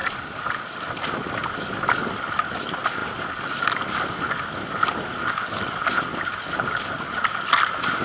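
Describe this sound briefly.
Sprint racing kayak paddled hard: quick, regular paddle-blade catches and splashes over water rushing along the hull, heard from a camera on the bow deck, with a steady high hum beneath. These are the full-power strokes of a race start.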